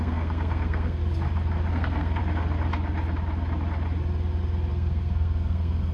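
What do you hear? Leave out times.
Kubota KX080-4 midi excavator's four-cylinder diesel engine running.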